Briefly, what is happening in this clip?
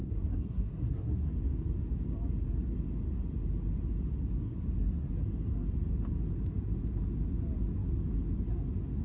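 Steady cabin noise of a Boeing 737-800 on approach: a low, even rumble of airflow and the CFM56 turbofan engines, with a faint high whine above it.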